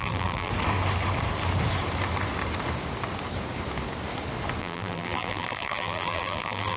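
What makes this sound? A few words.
fishing reel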